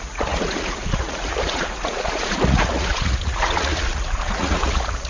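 Wind buffeting the microphone: a low, uneven rumble that swells and eases, louder about two and a half seconds in.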